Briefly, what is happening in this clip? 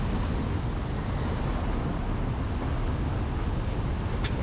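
Car driving along an unpaved road: a steady low rumble of tyre and road noise with wind buffeting the microphone.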